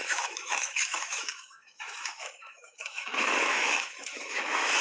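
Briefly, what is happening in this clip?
Matcha-powder-coated ice being chewed.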